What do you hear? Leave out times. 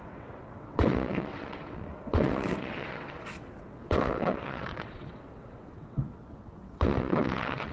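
Aerial fireworks going off.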